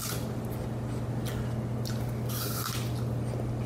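Crisp raw apple being bitten and chewed with open crunching: a loud crunch about a quarter second in, softer chewing, then a second sharp crunch near the three-second mark.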